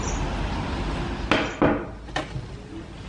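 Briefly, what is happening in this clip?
Steady hiss of rain.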